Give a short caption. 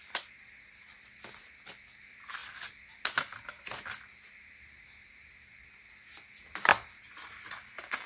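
Tarot and oracle cards being shuffled and handled.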